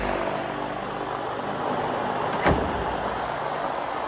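Wooden greenhouse door pushed open and walked through, with a low rumble of handling at the start and one sharp knock a little under two and a half seconds in, over a steady background hum.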